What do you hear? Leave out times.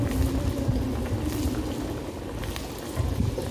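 A breadcrumb-coated veg burger tikki deep-frying in hot oil in a pan, bubbling steadily with scattered sharp crackles and pops.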